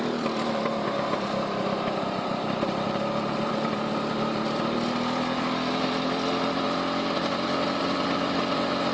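Lawn-Boy 8241AE mower's two-stroke engine running steadily just after a cold start. Its speed sags a little early on, then climbs back up from about halfway through.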